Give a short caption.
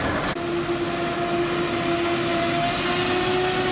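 Claas Jaguar 950 self-propelled forage harvester chopping maize, with a tractor and silage trailer running alongside: a loud, steady engine drone under a high whine.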